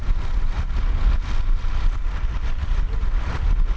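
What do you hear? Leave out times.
Diesel farm tractor engines running steadily under load while pulling ploughs through the soil.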